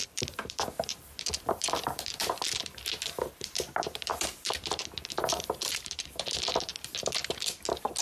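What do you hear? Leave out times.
Mahjong tiles clattering against one another, a dense, continuous run of sharp clicks and clacks with no pause.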